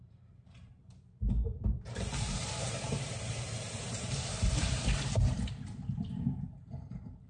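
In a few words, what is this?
water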